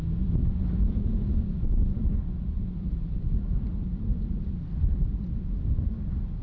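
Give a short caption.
Strong wind buffeting the microphone, a loud low rumble that swells and eases unevenly.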